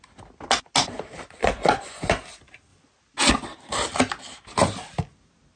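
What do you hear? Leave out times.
Cardboard box and plastic toy figure being handled during unboxing: soft rubbing and rustling.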